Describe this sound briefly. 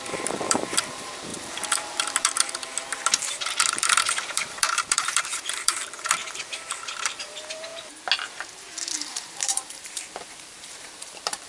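Plywood disc edge being hand-sanded with a wooden sanding stick: rapid back-and-forth rasping strokes.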